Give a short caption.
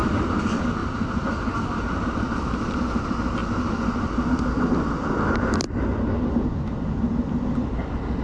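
Tokyo Metro Marunouchi Line train running, heard from on board: a steady rumble of wheels on rail under a steady low hum.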